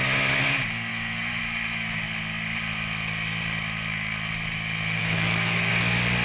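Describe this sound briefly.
Race motorcycle engine at racing speed, its pitch climbing under throttle and dropping sharply several times as the throttle is shut or gears are changed for corners.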